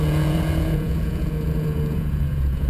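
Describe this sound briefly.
Ford Escort RS Cosworth's turbocharged four-cylinder engine under hard load, its revs climbing and falling through the gears.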